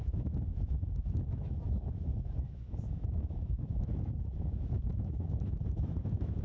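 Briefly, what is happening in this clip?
Wind buffeting a microphone: a gusty low rumble that rises and falls unevenly.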